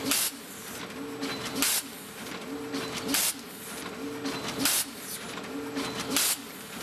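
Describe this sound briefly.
Horizontal form-fill-seal pouch packaging machine running in steady cycles.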